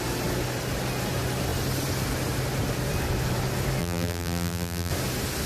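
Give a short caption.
Steady rushing noise of heavy rain and water spraying from tyres on a flooded road.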